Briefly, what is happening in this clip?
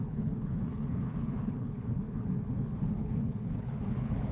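Steady low rumble of wind buffeting the microphone and tyre noise from a bicycle riding along a road.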